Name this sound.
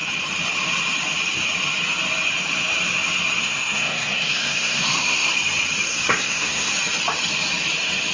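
band saw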